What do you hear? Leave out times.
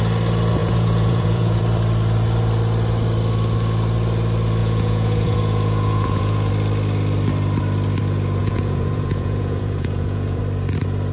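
Yanmar ten-row rice transplanter running steadily with a loud engine note.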